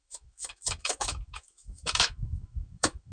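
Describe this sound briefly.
Tarot cards handled and shuffled in the hands: crisp card clicks.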